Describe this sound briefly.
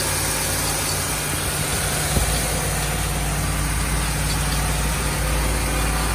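A 1973 Corvette's V8 engine idling steadily shortly after being started.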